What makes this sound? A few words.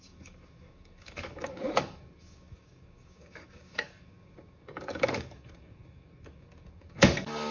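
coffee machine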